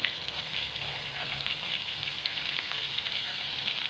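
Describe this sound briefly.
Marinated prawns deep-frying in bubbling oil in a pan: a steady sizzle with small crackles, while a slotted spoon stirs and turns them.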